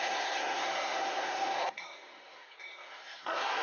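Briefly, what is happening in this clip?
Diesel freight locomotive air horns sounding three long multi-note chords, over the steady noise of the passing trains' engines and wheels.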